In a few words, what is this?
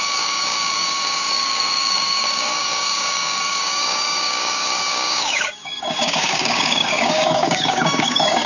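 electric drill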